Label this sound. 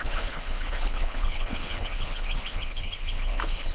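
animal calls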